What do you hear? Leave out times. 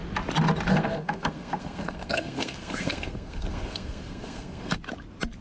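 Handling noise as a wooden hand-line winder is worked over an ice hole: scattered sharp clicks and rustling of gloves and clothing, with the line paying out off the winder into the hole.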